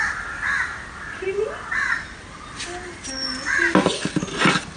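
Crows cawing repeatedly with short, harsh calls. About three and a half seconds in, a brief cluster of sharp knocks, the loudest sound.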